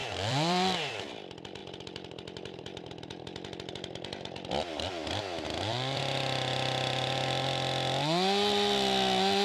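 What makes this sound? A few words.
chainsaw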